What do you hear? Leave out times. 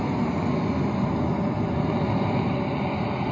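Loudspeaker playing Meyer Sound's M-Noise measurement signal: a loud, steady noise spread across the whole range from deep bass to treble, fed from a Dynacord L-series amplifier in a long-term level test of an FIR preset.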